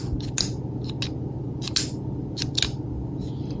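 Benchmade Mini Presidio II folding knife being worked in the hand: a series of about six sharp metallic clicks, the loudest about two seconds in.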